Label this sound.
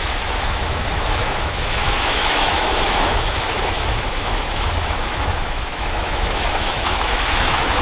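waves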